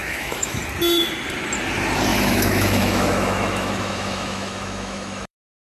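Highway traffic: a short vehicle horn toot about a second in, then a motor vehicle passing, its engine hum and tyre noise swelling and fading. The sound cuts off suddenly near the end.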